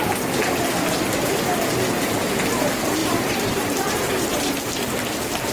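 Steady rain falling on wet paving stones and puddles: an even hiss dotted with many separate drop ticks.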